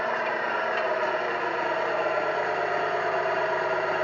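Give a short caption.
Tamiya MFC-01 multi-function unit playing its simulated semi-truck diesel engine sound through its speaker as the 1/14 King Hauler drives.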